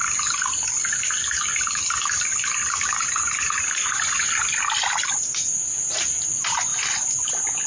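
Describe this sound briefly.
Whopper Plopper topwater lure being retrieved across still water, its spinning tail giving a gurgling, trickling plop in stretches that start and stop. Scattered short clicks and a steady high-pitched whine sit under it.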